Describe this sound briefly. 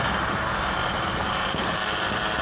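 Tower .75 two-stroke glow engine of an RC airplane buzzing at idle on its landing approach, set a little high.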